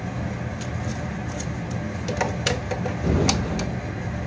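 Light clicks and knocks from handling a clamped wooden bench frame and a tape measure on a workbench, about half a dozen scattered through, the sharpest about three and a half seconds in, over a steady low hum.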